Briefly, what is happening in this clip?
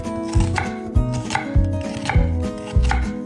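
Chef's knife slicing a halved white onion on an end-grain wooden cutting board: each cut is a crisp crunch through the onion ending in a knock of the blade on the board.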